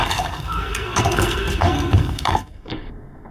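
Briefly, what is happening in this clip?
Hooves of an Irish Warmblood, shod on the front feet only, striking a concrete yard at a walk in an uneven clip-clop.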